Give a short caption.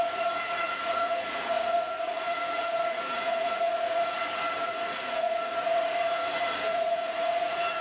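Alfawise SV-829 700 W corded handheld vacuum cleaner, fitted as a stick with its floor head, running steadily while vacuuming a carpet: a steady motor whine over the rush of air.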